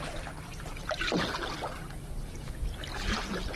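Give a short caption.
Kayak paddle strokes dipping and splashing in calm water, with water dripping and trickling off the blades.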